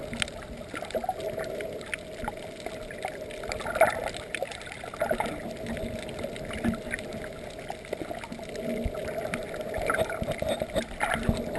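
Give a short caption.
Muffled underwater water noise heard through a camera's waterproof housing, with scattered faint clicks.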